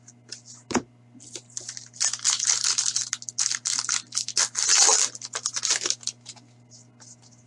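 A foil hockey card pack (2015-16 Upper Deck Series 2) being torn open by hand: crinkling and tearing of the wrapper for about four seconds, loudest about four and a half seconds in, after a single sharp tap about half a second in.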